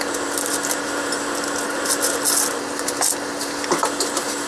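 Scattered light clicks, taps and crinkles of chopsticks and crisp fried tempura being laid onto paper on a bamboo tray, with a small dish set down. A faint steady hum runs underneath.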